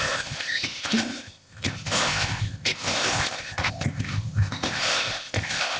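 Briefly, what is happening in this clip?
Small hand digging tool chopping and scraping into soil at the base of a taro plant, working the corm loose: irregular sharp knocks and scrapes, one after another.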